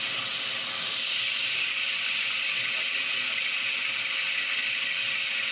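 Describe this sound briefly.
Peanut chopping machine running steadily, its blades chopping roasted peanuts into small bits for topping. The noise is loud and even throughout.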